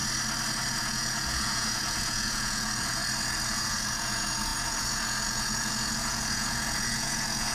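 Electric early-entry concrete saw and its attached dust-extraction vacuum running steadily while cutting control joints in green concrete, a constant motor whine and hum; it gets louder and rougher near the end.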